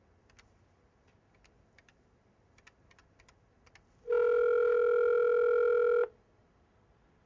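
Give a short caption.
Desk telephone heard over its speakerphone.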